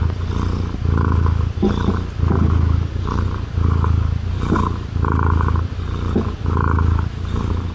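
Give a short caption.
A 30-pound Maine Coon cat purring with a microphone between his paws.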